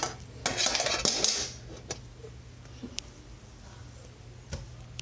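Handling noise close to the microphone: rustling and clatter in the first second and a half, then a few light clicks, over a low steady hum.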